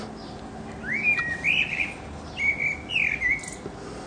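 Common blackbird singing: two short fluted phrases of gliding whistles, the first about a second in and the second about a second and a half later.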